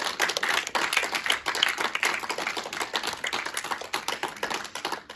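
A small group applauding, many quick overlapping hand claps that thin out near the end.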